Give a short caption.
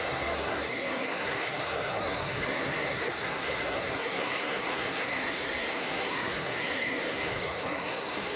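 A small fan-driven electric motor running steadily with a high whine, loud and even.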